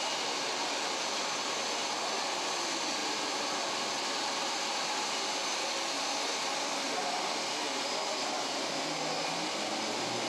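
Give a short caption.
Jet airliner's engines running at taxi idle, a steady whooshing whine with faint high tones, as the Airbus A320-family jet rolls up to the gate.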